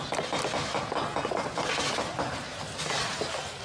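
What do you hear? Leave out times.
Wire whisk beating thick batter in a stainless steel bowl: quick, irregular clicks and taps of the wires against the metal, with soft wet scraping.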